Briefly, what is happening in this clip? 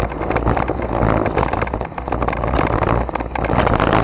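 Wind buffeting the microphone with a low rumble, and constant clattering rattles and knocks from a bike rolling fast over a bumpy dirt trail.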